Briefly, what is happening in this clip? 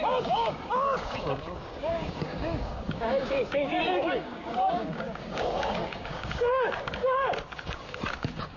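Rugby players shouting and calling to each other on the pitch, heard from a referee's body camera as he runs.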